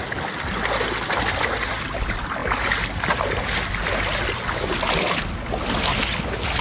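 Shallow water splashing and sloshing around wading feet and a cast net full of fish dragged through it, with many small irregular splashes and drips.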